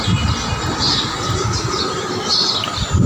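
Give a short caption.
Small birds chirping over and over.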